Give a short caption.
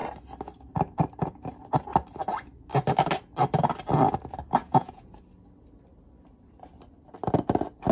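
Hands rubbing and squeezing latex balloons.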